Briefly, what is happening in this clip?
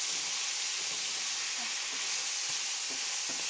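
Pork, eggplant and mushrooms frying in a hot pan with a steady sizzle, stirred with a wooden spatula that scrapes and knocks against the pan.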